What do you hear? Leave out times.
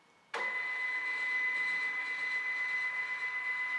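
Canon MF113w's flatbed scanner making a preview scan: a click.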